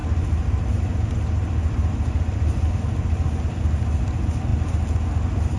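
Truck engine idling: a steady low rumble.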